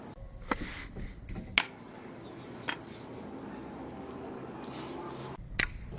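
Nickel strip being pulled and bent off a spot-welded 18650 battery cell with pliers: a few sharp metallic clicks and snaps, the strongest about two seconds in, as the strip holds firmly at the welds.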